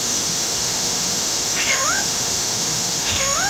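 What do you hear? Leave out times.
Rose-ringed parakeet giving five short calls, each rising in pitch, irregularly spaced, over a steady hiss.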